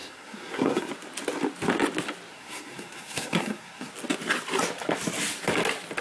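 Cardboard packaging being handled and opened: irregular rustles, scrapes and light knocks of box flaps and paper inserts.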